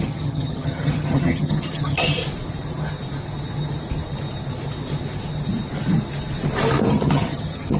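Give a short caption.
Kitchen faucet spray running steadily into a stainless-steel sink as black bass are rinsed, with scattered knocks and clatters of the fish and gloved hands against the sink.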